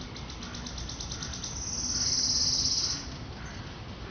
Королёв, Московская обл., Россия - Bird trills
There are bird trills in the forest in this nice and warm sunny day. Human voices, dog barking and the voices of other birds are also heard sometimes.
Recorded with Zoom H2n, 2ch surround mode.
Московская область, Центральный федеральный округ, Россия, 25 May, ~14:00